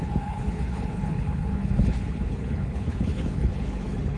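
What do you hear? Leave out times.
A steady low rumble with wind and water noise from a sailboat under way, with a faint steady hum on top.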